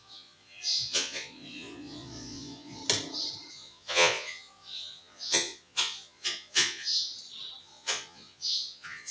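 Spoon clinking and scraping against the glass trifle dish and the custard bowl while custard is spread: a series of sharp clicks, several in quick succession midway, with soft scraping between.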